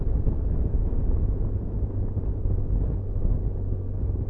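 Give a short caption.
BMW R1150GS Adventure's boxer twin running steadily at road speed, heard from the rider's seat as an even drone mixed with rushing wind.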